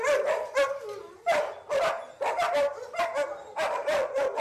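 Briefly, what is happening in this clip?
Several kennelled dogs barking at a person passing their pens, a lot of noise.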